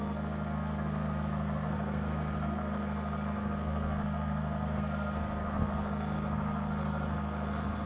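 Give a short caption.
John Deere 690B excavator's six-cylinder diesel engine idling steadily.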